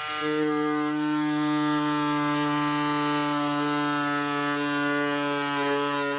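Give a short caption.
Pink Power cordless electric scissors running, a steady buzzing motor whine as the blades cut through cardboard.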